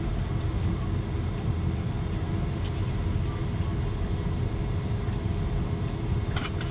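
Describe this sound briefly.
Steady low rumble inside a car's cabin.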